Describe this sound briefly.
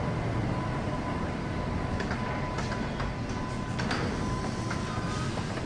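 A train running slowly.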